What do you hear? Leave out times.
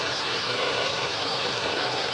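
Small petrol engine of a walk-behind fodder reaper running steadily while its cutter bar mows through grass.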